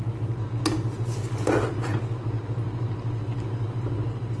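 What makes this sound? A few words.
cooking pot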